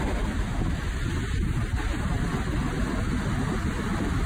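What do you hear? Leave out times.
Sea surf on a flat sandy beach: waves breaking offshore and shallow wash hissing in over the sand.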